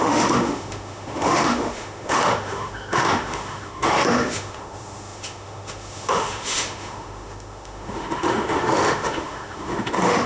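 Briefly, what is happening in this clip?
Scissors cutting through layers of fabric.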